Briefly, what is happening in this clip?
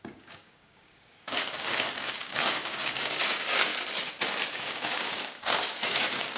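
Hands rummaging through a basket of craft supplies: plastic packaging crinkling and small items clattering.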